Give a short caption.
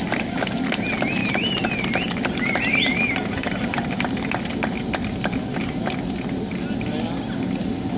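Steady low mechanical drone of an airport apron beside a parked jet, with a crowd talking.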